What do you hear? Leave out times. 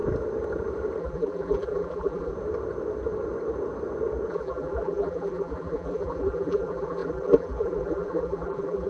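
Creek water running, heard from a camera submerged on the stream bed: a steady, muffled rush with a few faint clicks scattered through it.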